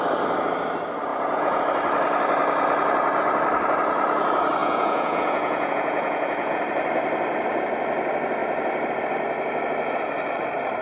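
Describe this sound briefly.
Electric motor and gearbox of a 1:12 scale 6x6 RC truck (King Kong RC CA30 chassis) whining steadily as it crawls over dirt, the level dipping briefly a couple of times.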